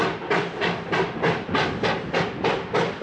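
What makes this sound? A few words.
steam locomotive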